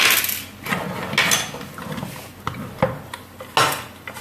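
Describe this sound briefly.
Scattered light clicks and clinks of small metal hardware as a bolt and washers are unscrewed from an LED spotlight's plastic wall-mounting bracket and set down on a wooden table, with a few sharper knocks as the housing is handled.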